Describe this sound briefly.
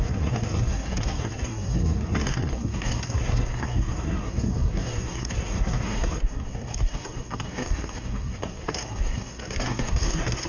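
Mountain bike riding fast down a rocky, loose-stone trail: tyres crunching over gravel and the bike rattling over bumps, under a steady low rumble of wind on the camera microphone.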